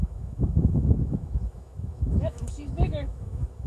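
Honeybees buzzing around an opened hive while a comb frame is lifted out.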